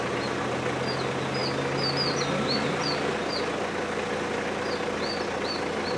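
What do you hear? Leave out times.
Vehicle engine idling steadily, with short high chirps scattered throughout.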